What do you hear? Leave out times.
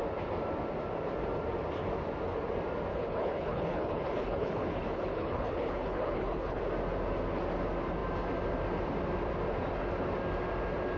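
Izuhakone Railway 1100 series (ex-Seibu 701 series) electric train running steadily at speed, heard from inside the cab of its motor car: a steady whine from the traction motors and gears over the rumble of the wheels on the rails.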